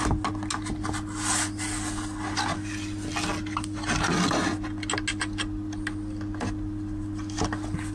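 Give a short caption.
Craft knife blade cutting and scraping through a thin wooden float stem on a plywood board, in irregular scrapes with sharp clicks, a few louder strokes among them. A steady low hum runs underneath.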